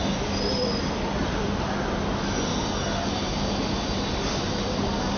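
Steady, loud street noise with a constant low hum and a few brief high-pitched squeals.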